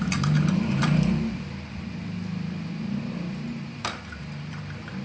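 A few sharp clicks and taps, the clearest about a second in and another about four seconds in, fitting a flashing light-up toy ball batted against the wire bars of a pet cage. Under them runs a steady low hum, loudest in the first second and a half.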